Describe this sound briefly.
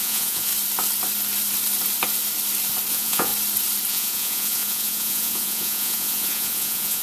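Finely chopped onions sizzling as they fry in vegetable oil in a nonstick pan, stirred with a wooden spatula that scrapes and taps against the pan a few times. The onions are just starting to turn brown.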